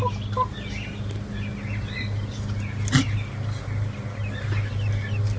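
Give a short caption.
Ducklings peeping: many short, high chirps scattered throughout, over a steady low hum.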